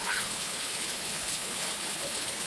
Unnamed Road, Dodgeville, WI, USA - Saturday at Stephens Falls
Families taking pictures and playing in the water underneath Stephens' Falls in Governor Dodge State Park. Recorded with a Tascam DR-40 Linear PCM Recorder.